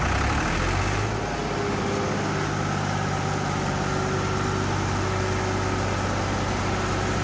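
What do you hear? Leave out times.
Massey Ferguson tractor diesel engine running just after start-up, a little above idle.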